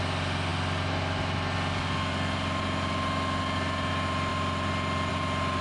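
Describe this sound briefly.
The Detroit Diesel 8V92 two-stroke V8 of a 1984 Oshkosh M977 HEMTT truck running steadily at idle while its hydraulic crane boom is retracted and swung in, with a steady whine above the engine.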